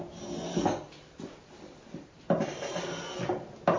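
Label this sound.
spokeshave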